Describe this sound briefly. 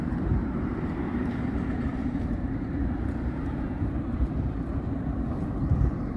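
Steady low outdoor background rumble with a droning hum beneath it and no distinct events.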